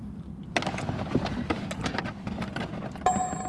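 Close-up chewing of mouthfuls of doughnut: soft, irregular wet clicks and smacks starting about half a second in, over a low steady hum. A faint steady tone joins near the end.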